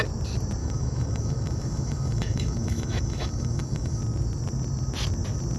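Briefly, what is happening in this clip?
A few light metal clicks and taps from hand work on a CNC router spindle mount, over a steady low hum and a steady high-pitched chirr.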